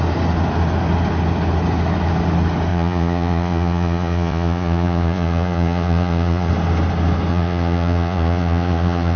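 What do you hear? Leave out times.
New Holland combine harvester running steadily as it cuts and threshes wheat: a constant deep engine drone under a dense, even mechanical noise from the working machine.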